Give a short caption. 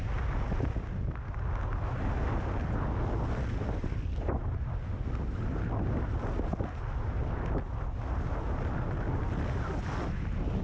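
Wind buffeting the microphone while skiing downhill at speed, a loud steady rumble, over the hiss of skis carving on snow that swells and fades through the turns.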